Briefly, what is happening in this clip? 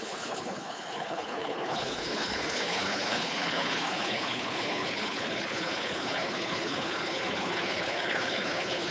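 Class 150 Sprinter diesel multiple unit pulling away from a station, its underfloor diesel engines working under power as the coaches roll past on the rails.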